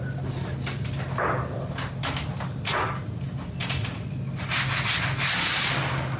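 HO scale model passenger train running on the layout: a faint steady low hum with scattered clicks and rubbing sounds, and a short rustle about four and a half seconds in.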